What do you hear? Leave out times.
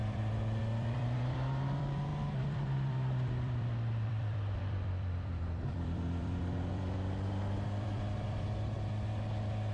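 Honda CB1000R inline-four running through a G&G aftermarket exhaust with the baffle fitted, at a steady engine speed while riding.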